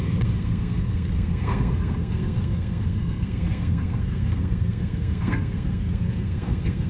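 Rice combine harvester running steadily, its engine a constant low rumble, with a few brief clicks.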